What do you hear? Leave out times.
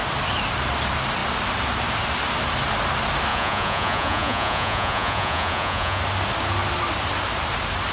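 Steady, faint hiss of a light spring rain shower, with a few brief, faint bird chirps.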